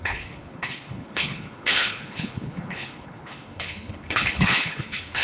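Metal spoon scraping and clinking against a ceramic plate, a string of sharp, irregular strokes about every half second, loudest about one and a half seconds in and again near the end.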